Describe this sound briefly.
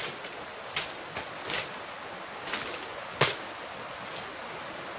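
Footsteps and handling in dry forest leaf litter: a handful of sharp, irregular cracks and snaps of twigs and leaves over a steady forest hiss.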